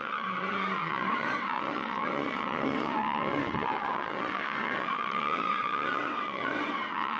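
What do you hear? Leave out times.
Dodge Challenger Hellcat's supercharged V8 revving up and down over and over while its rear tyres squeal through long slides with traction control switched off.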